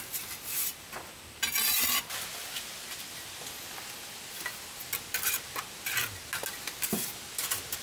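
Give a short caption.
A metal tool scraping and clinking on a hard surface in irregular bouts of short strokes, some with a brief metallic ring.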